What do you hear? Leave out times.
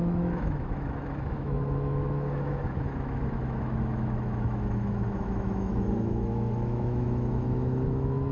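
Motorcycle engine heard from an onboard camera, its revs rising and falling through the bends.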